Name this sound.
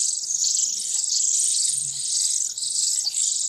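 nestling birds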